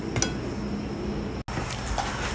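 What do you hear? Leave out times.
A dog gnawing a ribeye steak bone: irregular sharp clicks and cracks of teeth on bone.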